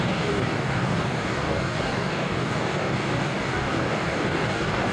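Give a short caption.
Two small Van der Nat dark-gold fireworks fountains burning: a steady rushing hiss of spraying sparks.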